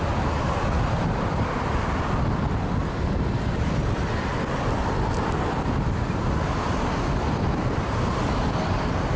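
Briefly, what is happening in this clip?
Road traffic noise mixed with wind rumble on a bicycle-mounted action camera while riding along a city street.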